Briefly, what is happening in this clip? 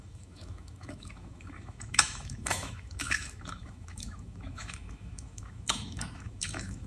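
Close-miked eating sounds: chewing and biting into chicken wings eaten by hand, with irregular sharp mouth clicks and crunches.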